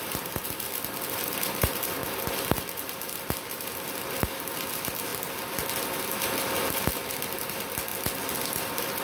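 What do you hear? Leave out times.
Stick (MMA) welding arc crackling and sizzling steadily, with sharp irregular pops throughout, from a MultiPro inverter welder set at 120 amps.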